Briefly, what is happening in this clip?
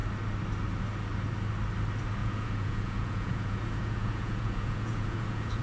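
Steady road and engine noise of a moving car.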